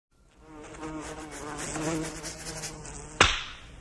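A fly buzzing, its drone wavering in pitch and loudness, cut by a single sharp smack about three and a half seconds in.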